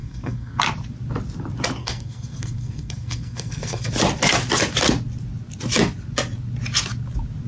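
Tarot cards being handled: scattered light flicks and snaps of card stock, bunched together about four to five seconds in.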